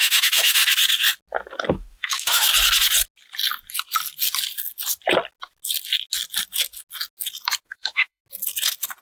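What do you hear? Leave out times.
Scrubbing and rubbing on a hard plastic part.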